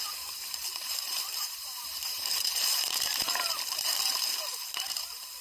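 Waterfall water rushing as a steady hiss, with splashing and sloshing that grows a little louder in the middle.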